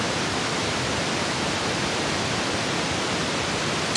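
Steady, even hiss with nothing distinct in it, and a short sharp double click near the end.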